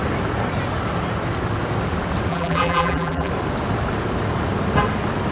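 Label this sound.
horn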